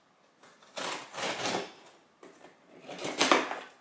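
Scissors slicing through the packing tape on a cardboard shipping box, in two scratchy passes: one about a second in and a louder one about three seconds in.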